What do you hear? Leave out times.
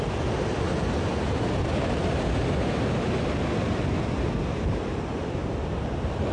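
Ocean surf washing in against a concrete seawall.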